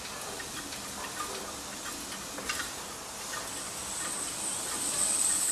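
Pressure hose being wound onto a hand-cranked hose reel: light clicks and rattle from the turning reel and the hose sliding through the hand and guide. A thin, steady high tone joins in for the last two seconds.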